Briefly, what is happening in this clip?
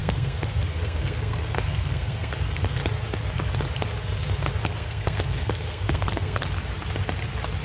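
Water drops pattering on leaves and stones after rain, many small ticks over a steady hiss.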